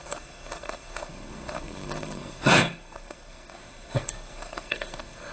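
Sleeping cat snoring: a low buzzing snore on the in-breath about one and a half seconds in, then one loud, short snort, the loudest sound. A couple of fainter snuffles follow later.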